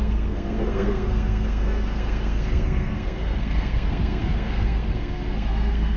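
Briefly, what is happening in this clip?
Toyota forklift's engine running under load, its pitch drifting up and down as it edges forward and works the mast with a gutter machine on the forks.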